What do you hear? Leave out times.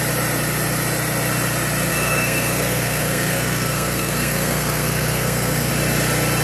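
Portable band sawmill's engine running steadily while the band blade saws a cedar cant into boards.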